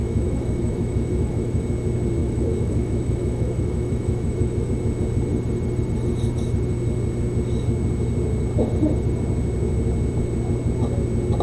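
Steady low hum and rumble with a faint, constant high whine, and a few faint clicks of parts being handled.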